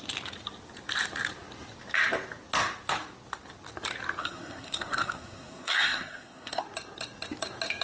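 Eggs being cracked over a stainless steel mixing bowl: a few sharp taps and shell crunches, one egg after another. Near the end, a wire whisk ticks quickly against the bowl as the eggs are beaten in.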